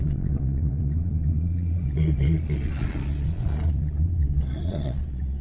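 Car engine and tyre rumble heard from inside the cabin while driving and turning, with brief hissy swells about three seconds in and again near five seconds.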